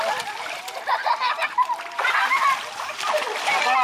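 Water splashing in an above-ground pool as people thrash and throw water, in repeated uneven surges, with voices calling out over it.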